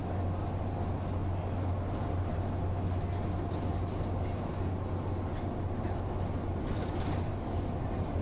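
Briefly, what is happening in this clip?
Simulated Dennis Dart single-deck bus driving along at a steady pace: a constant low engine drone with a steady high whine over it, heard from inside the passenger saloon.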